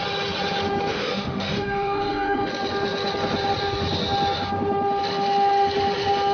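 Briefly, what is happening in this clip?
Electric wood lathe spinning a block of wood while a hand-held chisel cuts into it: a steady humming whine held at one pitch, under a constant rough scraping of the tool on the wood.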